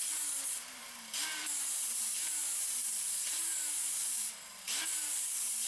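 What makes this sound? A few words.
grinding wheel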